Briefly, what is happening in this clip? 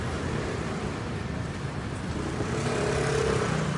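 Road traffic.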